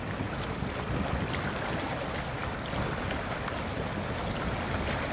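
Steady low rumble of wind buffeting the microphone, with an even outdoor hiss behind it.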